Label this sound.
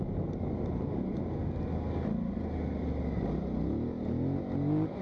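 ATV engine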